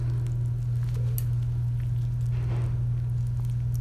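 Steady low hum under faint wet squishing and small clicks as a lipoma's fatty tissue is worked through a skin incision with gloved fingers and surgical instruments, with a soft brief rush about two and a half seconds in.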